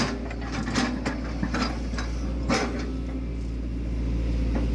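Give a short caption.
Hitachi Zaxis 110 excavator's diesel engine running steadily, heard from the cab, with repeated clusters of sharp clanks and knocks as the bucket digs and scrapes mud.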